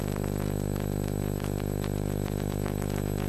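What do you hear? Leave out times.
Steady electrical hum with many overtones, unchanging throughout, with faint crackle.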